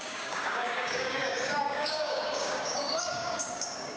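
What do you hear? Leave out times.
Basketball game in a large, echoing gym: indistinct voices of players and spectators throughout, with the ball bouncing on the hardwood floor and other short knocks of play.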